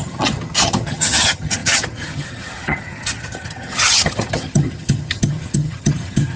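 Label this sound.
grinding stone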